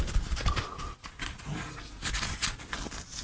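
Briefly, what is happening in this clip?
Paper rustling and crinkling as a folded sheet of paper is pressed, rubbed and shifted against the face, with scattered small crackles and clicks.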